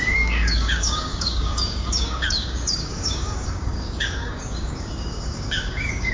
Huldenberg, Belgium - Grootbroek swamp
Grootbroek is a swamp and a pond, located in Sint-Agatha-Rode and Sint-Joris-Weert. Into the swamp, distant noise of the pond, and a blackbird singing.